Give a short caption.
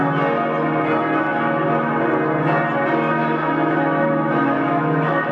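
Peal of several church tower bells swinging together, their strokes overlapping into a continuous ringing that holds steady throughout.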